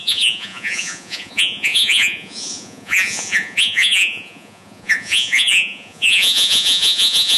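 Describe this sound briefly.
Sooty-headed bulbul (kutilang) singing loudly in a steady stream of short whistled phrases.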